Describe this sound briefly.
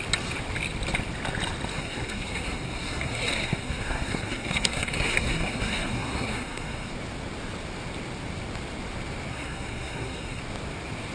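Water lapping and splashing against a kayak's hull as it is paddled, with occasional sharper splashes from the paddle blade.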